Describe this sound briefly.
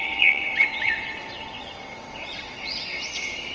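Several birds chirping and calling.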